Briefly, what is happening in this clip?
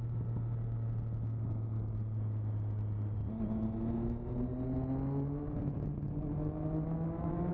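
Motorcycle engine heard from the rider's seat while riding.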